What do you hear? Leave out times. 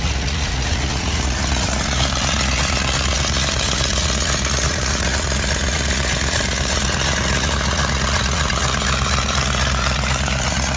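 A 1931–32 Ford roadster's engine idling steadily.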